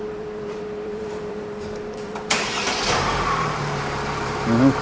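Mercedes-Benz GLE 350's engine being started about halfway through: it catches with a sudden louder burst and settles into a steady idle, over a steady hum.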